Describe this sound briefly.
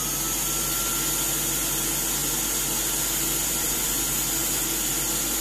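Skin air cooling machine running steadily, blowing chilled air at about minus six to minus eight degrees Celsius out of its braided hose, with a steady hum.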